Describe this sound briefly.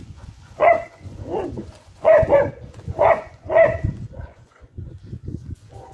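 Dog barking.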